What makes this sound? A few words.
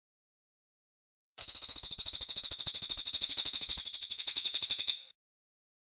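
crested jay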